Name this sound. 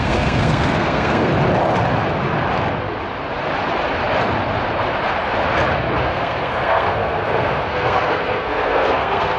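jet engine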